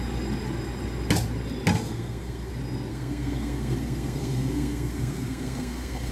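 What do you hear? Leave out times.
Tram running.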